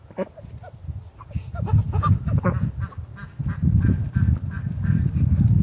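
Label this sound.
duck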